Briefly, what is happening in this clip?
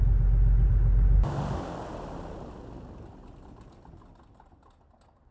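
Piper Saratoga's piston engine idling smoothly at about 1,160 RPM on its first run after a prop-strike repair.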